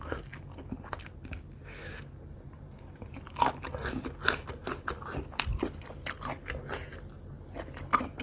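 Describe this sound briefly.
Close-miked biting and chewing of a grilled pork barbecue skewer with green vegetable pieces.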